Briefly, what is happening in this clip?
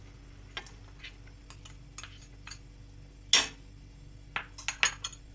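Light clinks and taps of a spoon against a small glass bowl as grated jaggery is knocked out of it into a pan.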